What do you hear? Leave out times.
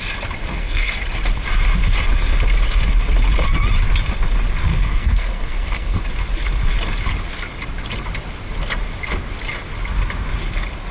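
Water rushing and lapping along the hull of an El Toro sailing dinghy under way, with wind rumbling on the microphone.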